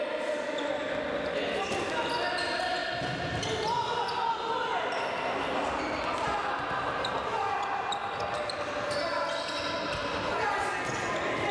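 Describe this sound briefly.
Indoor handball game: players' voices shouting and calling over one another, with the ball bouncing and thudding on the court, all echoing in a large sports hall.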